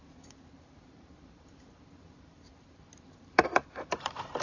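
Hard plastic clicking and knocking as a shaver attachment head is pulled out of a clear plastic packaging tray. It comes as a quick cluster of sharp clicks near the end, after a quiet stretch.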